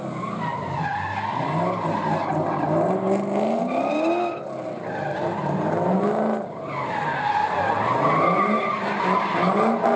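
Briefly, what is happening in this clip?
Drift car's engine revving hard, its pitch climbing and dropping again and again with the throttle, over steady tyre squeal as the car slides sideways.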